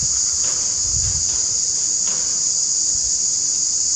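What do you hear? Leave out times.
Steady high-pitched insect chirring, like crickets.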